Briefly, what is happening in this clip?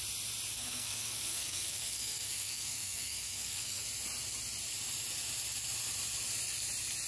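Garden hose with a spray nozzle shooting a steady stream of water onto a wooden deck and its railing, a continuous high hiss of spray and splashing. The deck is being soaked with plain water so that soft-wash chemical running off the roof does no damage.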